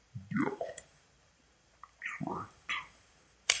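Soft wordless voice sounds from a person between sentences: a short falling hum early on, a few brief murmurs, and small clicks.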